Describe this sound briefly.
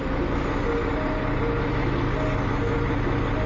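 Diesel engines of a Hitachi excavator and a Volvo articulated dump truck running steadily while the excavator loads the truck.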